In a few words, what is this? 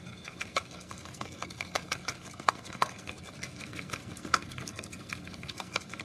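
mixing bowl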